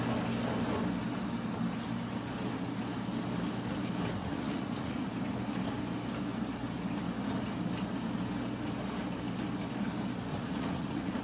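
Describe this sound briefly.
Industrial shredder's rotating cutter shaft chewing through laminated chipboard panels.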